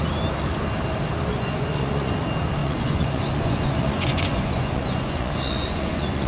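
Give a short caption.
Steady low rumble of an Airbus A380's Engine Alliance GP7270 turbofans at taxi power.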